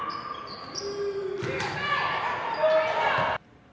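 Basketball game sound in a gym: voices calling out over a bouncing ball on the hardwood court, echoing in the hall. The sound cuts off abruptly about three and a half seconds in.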